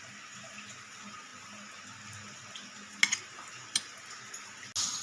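Metal spoon clinking sharply twice against a steel bowl about three seconds in, as mushroom pepper fry is spooned into it, over a steady hiss. A louder rushing noise starts suddenly near the end.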